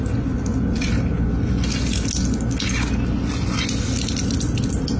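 Fresh limes squeezed by hand over a glass bowl: scattered soft squishes of the pulp and juice dripping into the bowl, over a steady low hum.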